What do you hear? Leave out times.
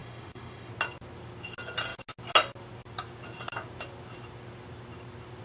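Scattered light metallic clicks and clinks from bicycle headset parts, the greased front fork bearings and the fork, being handled and fitted into the frame's head tube.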